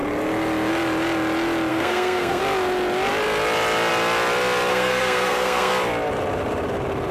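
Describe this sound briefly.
Sprint car's V8 engine revving hard, heard from the cockpit: its pitch climbs along each straight and drops off into each turn, several times over, as the car laps the track.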